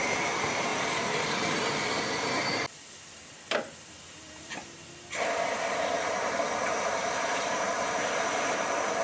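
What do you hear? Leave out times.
Steam hissing steadily from a rebuilt Bulleid West Country class Pacific steam locomotive, 34052 Lord Dowding.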